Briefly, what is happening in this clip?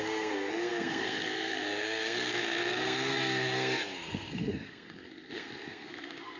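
Chainsaw running and revving up and down while cutting in a tree.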